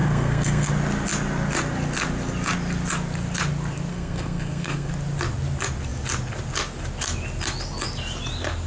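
Close-up chewing of crunchy raw vegetables such as yard-long bean, crisp crunches about twice a second.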